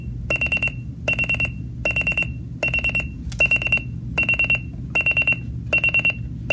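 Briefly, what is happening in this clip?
Sony ICF-C1 alarm clock's buzzer alarm beeping.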